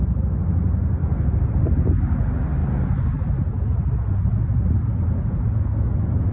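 Loud, steady low rumble of wind buffeting the phone's microphone, over road traffic noise.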